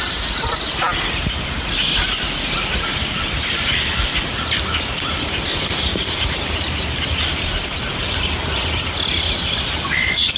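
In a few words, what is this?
goose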